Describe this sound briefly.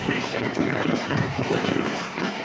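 Rain falling on large golden pothos leaves: a steady, dense patter of many irregular drop hits.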